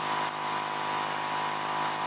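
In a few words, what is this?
air compressor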